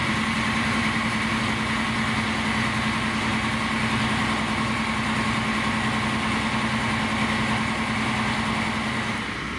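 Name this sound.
fire truck engine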